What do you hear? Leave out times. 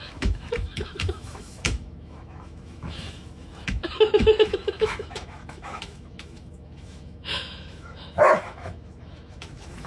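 A Doberman whining and giving a few short barks, among rustling and scuffing as it pushes and tugs at a padded dog bed. The sounds come in short scattered bits.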